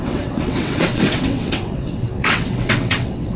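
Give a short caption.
Scattered handling sounds of hand crafting: short clicks and rustles as a fabric bow and plastic headband are worked and a hot glue gun is used.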